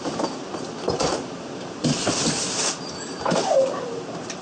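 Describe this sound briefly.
Cardboard shipping boxes being handled on a countertop: lifted, set down and slid, with irregular knocks, scrapes and rustles.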